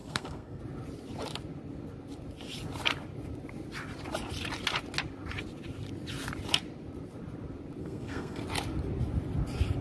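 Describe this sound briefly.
Paper pages of a spiral-bound manual being flipped and handled, with scattered rustles and sharp flicks, over a low steady background rumble.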